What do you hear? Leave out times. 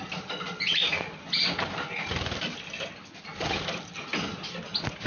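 Gloster canaries fluttering about their cages, with irregular wing flaps and a few short chirps.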